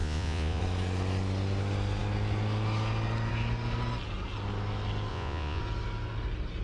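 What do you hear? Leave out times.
Jet airliner taxiing, under a steady low rumble.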